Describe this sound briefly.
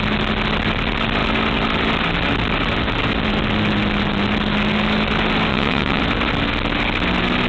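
Sport motorcycle engine running at speed on track, its note mostly steady.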